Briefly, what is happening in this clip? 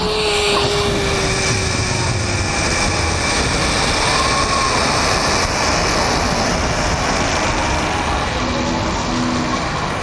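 Steady rush of wind over the rider's camera microphone, mixed with the running whir of the zip-line trolley on its cable.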